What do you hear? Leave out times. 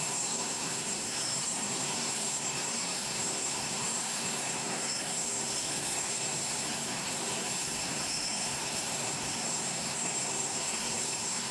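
Steady jet aircraft engine noise: a constant rushing whine with a high steady tone.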